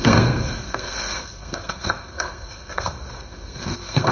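A sharp knock just after the start, then faint rustling and a few small clicks of objects being handled.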